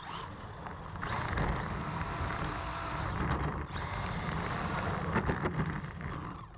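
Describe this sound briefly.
Electric motor and drivetrain of a 1/16-scale Traxxas rally RC car whining as it speeds up and slows down, with tyre noise on rough pavement, heard from a camera mounted on the car.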